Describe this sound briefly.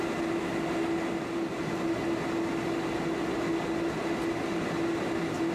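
Boeing 747-400's turbofan engines running at idle, heard from inside the cabin as the jet taxis: a loud, steady drone with a constant low tone.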